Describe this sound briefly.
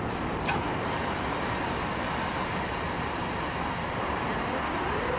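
Steady roar of an Airbus A380-800 in flight, heard inside the passenger cabin.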